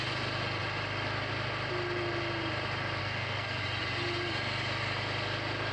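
An engine running steadily at idle, a low even hum with no revving.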